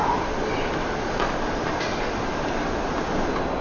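Steady open-air background noise, with a single sharp click about one and a half seconds in.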